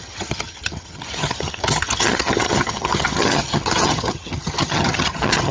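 Brown kraft-paper envelope crinkling and rustling as hands handle it and pull it open. Faint at first, then a run of sharp paper crackles from about one and a half seconds in.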